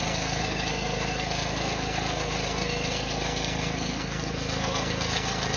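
Small-engine pressure washer running steadily while its round surface cleaner attachment sprays water across concrete.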